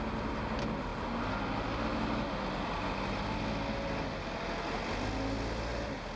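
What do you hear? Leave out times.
Case 580L Turbo backhoe loader's diesel engine running under load, its revs rising and falling as it drives and works the loader bucket with a load of topsoil.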